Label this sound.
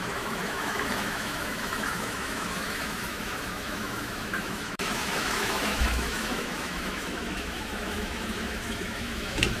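ambient noise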